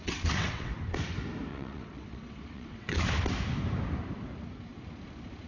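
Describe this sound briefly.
Hand-fired 3- and 4-inch aerial firework shells launching from mortars and bursting overhead.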